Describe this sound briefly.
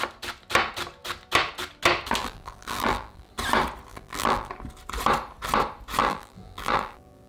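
Chef's knife cutting cabbage on a wooden cutting board. A few irregular cuts trim the core.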